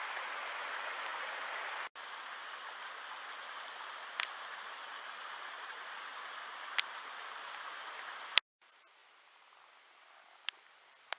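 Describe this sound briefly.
Small woodland waterfall splashing steadily into a rocky pool.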